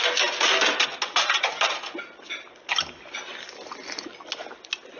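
Kitchen foley of a spoon and pot as soup is tasted: a dense clatter of utensil clinks and scrapes for about two seconds, then softer scattered clicks and small liquid sounds.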